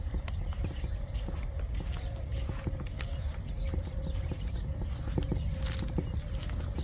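Low, steady rumble of wind on the microphone outdoors, with faint scattered clicks throughout.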